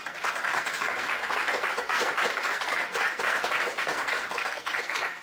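Audience applauding: dense, steady clapping from many hands that cuts off suddenly at the end.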